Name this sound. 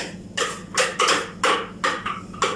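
kitchen utensil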